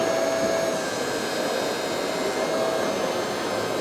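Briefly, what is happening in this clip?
Hydraulic pump of an RC scale Liebherr 924 wheeled excavator whirring steadily as it works its boom and log grapple.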